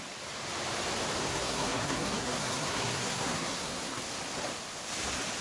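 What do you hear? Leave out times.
Storm waves on the sea breaking and washing up the shore.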